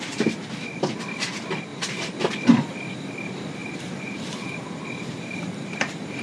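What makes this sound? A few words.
cricket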